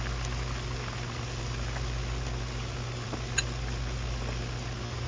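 Pot of rice and broth bubbling on a stove burner over a steady low hum, with a few faint ticks as ingredients drop in.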